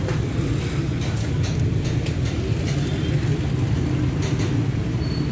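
Street traffic: a steady low engine rumble from vehicles, with an auto-rickshaw passing close and a few faint clicks.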